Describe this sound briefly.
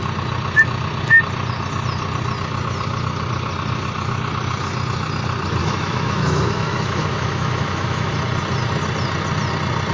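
John Deere 6115M tractor's diesel engine running steadily while it drives the timber trailer's hydraulic loader crane, with a few brief knocks as logs are handled.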